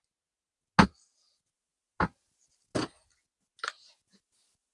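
Four short, sharp knocks and clicks about a second apart as a brass scabbard fitting and a cordless drill are handled and set down on a workbench.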